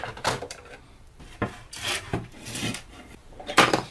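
Back cover being taken off a valve radio: a run of knocks, clatters and scrapes, with a sharp knock at the start and the loudest knock near the end.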